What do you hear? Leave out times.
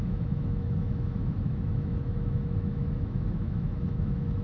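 Airliner cabin noise in flight: the steady low rush of the jet engines and airflow over the fuselage, with a faint steady hum above it.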